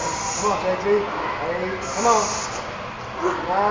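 A weightlifter's sharp, hissing breaths, about one every two seconds, in time with heavy bench press reps, under the indistinct voices of spotters; a voice rises near the end.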